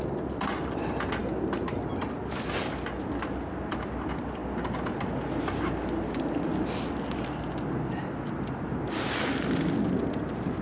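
Hands pressing sealing tape onto an RV window's frame and peeling away its paper backing: scattered clicks, taps and rustles, with a couple of short hissing bursts.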